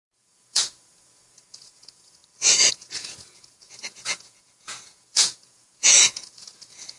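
A person's nose pinched between the fingers making a string of sharp clicks, with two longer, breathier sniff-like bursts among them, about every second or so.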